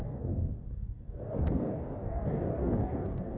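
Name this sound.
wind noise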